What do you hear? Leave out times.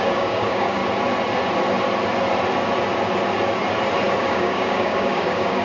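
Blowlamp burning with a loud, steady rushing noise as it heats the hot-bulb vaporiser of a Blackstone oil engine before starting; no engine firing is heard.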